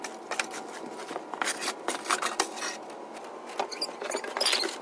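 Snow shovel scraping and knocking on a snow-covered wooden deck: irregular light scrapes and clicks.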